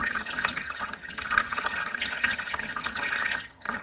Sound effects > Objects / House appliances
Watering Can in a Potted Plant
the sound of carefully watering a potted plant
Splashing, Watering, Water